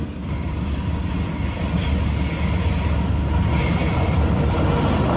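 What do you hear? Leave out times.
A CC201 diesel-electric locomotive (GE U18C) hauling tank wagons approaches and passes close by, rumbling louder as it nears.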